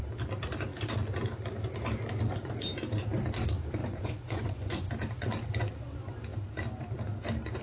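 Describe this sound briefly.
Light, irregular clicks and taps of small metal bolts and bracket parts being handled and fitted together by hand.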